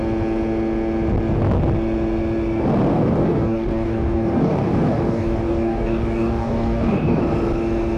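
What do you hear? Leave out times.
Two-stroke engine of an Aprilia SR 125 scooter bored out with a Malossi 172 cc kit, heard from the rider's seat while riding.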